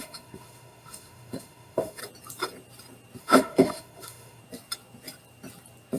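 Silicone spatula stirring meat and shredded cheese in a glass mixing bowl: scattered soft scrapes and light knocks against the glass, with two louder knocks close together a little over halfway through.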